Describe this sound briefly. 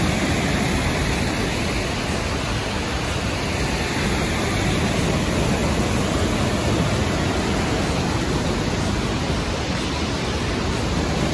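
Burney Falls waterfall: a loud, steady rush of falling water pouring into the pool below.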